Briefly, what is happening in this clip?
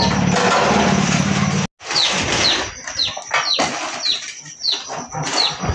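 A bird chirping over and over.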